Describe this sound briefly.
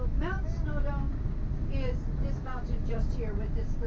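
Steady low rumble of a moving tour coach's engine and road noise, heard from inside the passenger cabin.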